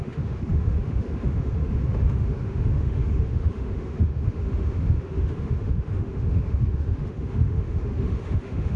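Cabin noise of an Embraer E190-E2 airliner taxiing: a continuous low rumble from its idling Pratt & Whitney geared turbofans and the rolling aircraft, heard from inside the cabin.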